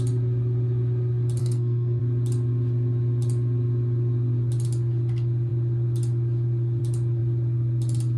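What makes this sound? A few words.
computer mouse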